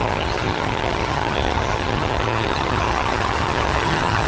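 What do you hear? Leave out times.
Small trout stream running, a steady rush of water.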